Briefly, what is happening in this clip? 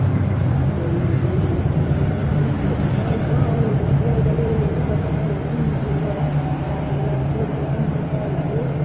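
A pack of Ministox stock cars racing on a wet oval track, their small engines revving in a continuous loud drone whose pitch wavers up and down as they go through the bend and down the straight.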